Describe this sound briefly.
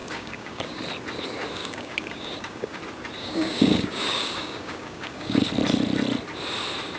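English bulldog snoring in its sleep.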